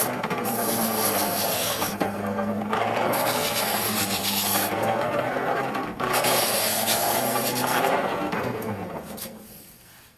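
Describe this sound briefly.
Hand-cranked Keystone railroad tool grinder: the stone wheel turning under the crank with a rasping grind of a piece held against it and a whine that rises and falls with the cranking speed.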